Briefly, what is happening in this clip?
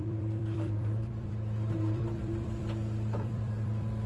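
Heavy diesel engine running at steady high revs with a loud, even droning note.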